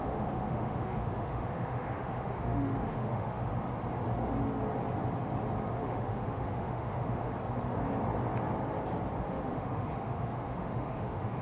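Crickets chirping in a steady high-pitched night chorus over a low, steady background rumble.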